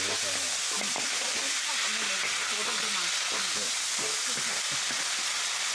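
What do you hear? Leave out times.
Cured pork, dried red chillies and oyster mushrooms sizzling hard in a large wok as a metal spatula stirs them.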